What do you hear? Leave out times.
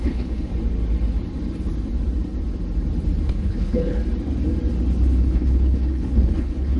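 Steady low rumble of a pickup truck driving along a street, heard from inside the cab.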